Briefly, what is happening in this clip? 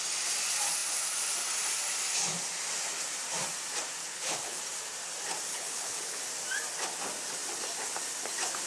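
Class 52 steam locomotive 52 1360-8 with a steady hiss of escaping steam. It sounds its steam whistle.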